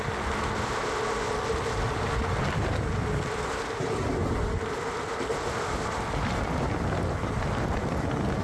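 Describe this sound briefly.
Indian Railways passenger train running at speed, heard through an open coach door: a loud, steady rumble of wheels on the track mixed with rushing air.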